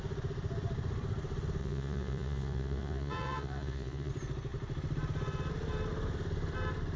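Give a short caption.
Motorbike engine running steadily while riding slowly through congested traffic.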